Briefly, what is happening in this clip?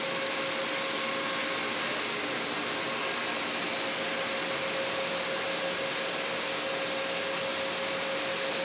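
Plastic granule extruder line running: a loud, steady mechanical drone from its motor, gearbox and cooling fan, with a constant hum under an even hiss.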